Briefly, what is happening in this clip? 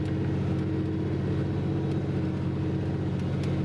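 SAME Laser 110 tractor's diesel engine running steadily at an even pace.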